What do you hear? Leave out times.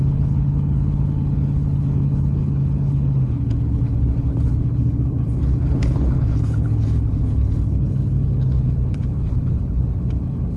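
2008 Dodge Dakota V8 pickup driving on a snow-covered road, heard from inside the cab: steady low engine and tyre rumble.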